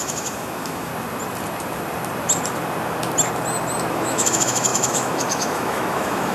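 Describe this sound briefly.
Small songbirds, black-capped chickadees among them, calling around a seed feeder: scattered high chirps and a few quick runs of evenly spaced notes, over a steady background hiss. A few sharp clicks stand out.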